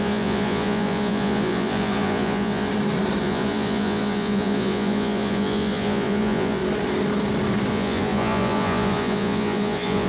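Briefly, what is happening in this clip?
GT6/12 steel wire straightening and cutting machine running: a loud, steady mechanical hum with a high hiss over it.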